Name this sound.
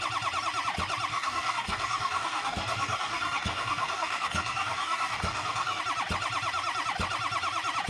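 diesel engine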